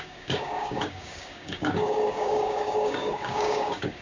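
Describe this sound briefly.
Stepper motor turning a 3D-printed gear and rotary plate at slow speed, a steady mid-pitched whine from the stepping.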